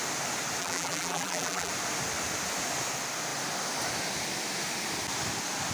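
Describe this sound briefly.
Waterfall pouring into its plunge pool: a constant, even rush of falling water.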